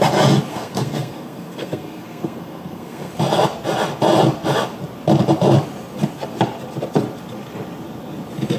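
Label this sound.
hand saw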